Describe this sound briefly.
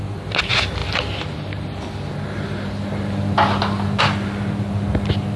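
A faint steady low hum with a few sharp clicks and knocks.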